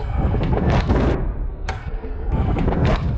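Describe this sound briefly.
Stunt scooter wheels rolling fast down a wooden ramp, under a heavy rumble of wind on the camera microphone, with a few knocks.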